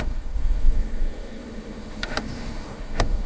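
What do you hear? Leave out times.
DJI Mini 3 Pro quadcopter's propellers buzzing in flight, the pitch rising and falling as the drone changes speed, over a low rumble, with a few sharp clicks.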